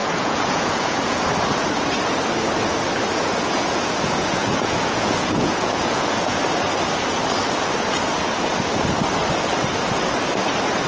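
Steady rushing background noise with no clear source, holding level throughout, with a faint brief sound about five and a half seconds in.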